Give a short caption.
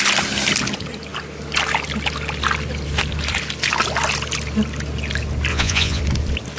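Irregular splashing and sloshing in shallow muddy water as catfish are grabbed by hand and dropped into a plastic basket.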